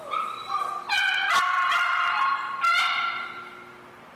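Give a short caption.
Dogs barking and yipping.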